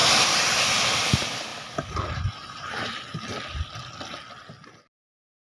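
Curry paste poured into a hot kadhai over soya chunks, sizzling loudly at first and then dying down over a few seconds, with a few knocks of the spatula as it is stirred. The sound cuts off abruptly about a second before the end.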